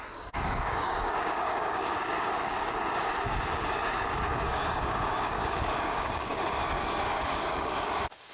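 Handheld gas torch burning with a steady hiss as it is played over stained wood to scorch the surface. It gets much louder about half a second in and stops abruptly near the end.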